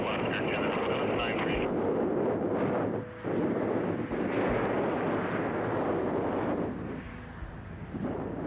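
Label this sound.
jet airliner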